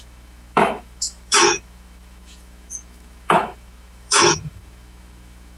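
Steel-tip darts hitting a bristle dartboard: sharp knocks in two pairs, each pair under a second apart.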